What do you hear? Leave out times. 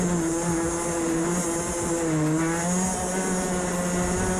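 A Derbi Senda 50cc two-stroke single-cylinder engine with an aftermarket Enox exhaust, running hard under load up a dirt hill. The revs dip and pick up again several times as the throttle is worked.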